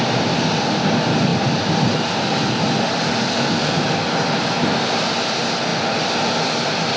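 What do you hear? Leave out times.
John Deere 8820 combine's six-cylinder diesel and threshing machinery running steadily in a soybean field, a loud, even mechanical din.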